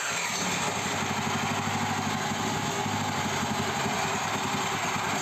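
Brait petrol engine of a homemade mini tractor started with the key: it catches at once and runs steadily with an even pulse.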